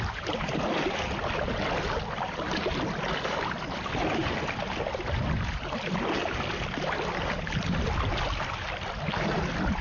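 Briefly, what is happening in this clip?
Water splashing and sloshing around a kayak being paddled, with irregular splashes and swells.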